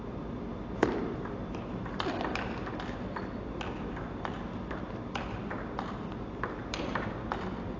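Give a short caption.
Table tennis ball clicking off the paddles and the table: a few separate hits.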